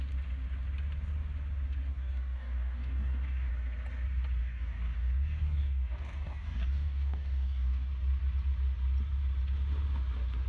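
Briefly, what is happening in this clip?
Jeep Wrangler TJ engine running at low revs as the Jeep rock-crawls over boulders, a steady low rumble.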